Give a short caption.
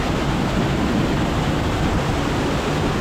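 Waterfall rushing: a steady, loud wash of falling water.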